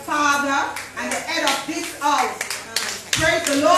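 Congregation clapping their hands, with voices going on over the claps. There is a low thump shortly before the end.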